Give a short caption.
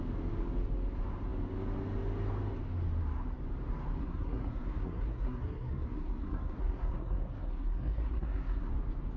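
Car engine and road noise heard from inside the cabin.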